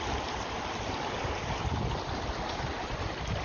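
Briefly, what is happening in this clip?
Shallow rocky creek flowing over stones, a steady rushing water sound, with irregular low rumbles of wind on the microphone.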